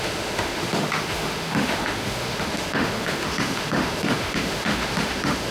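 A pointed pen-like tool pricking holes through paper into a soft cushion pad: a run of sharp, irregular taps, two to three a second, the loudest near the end.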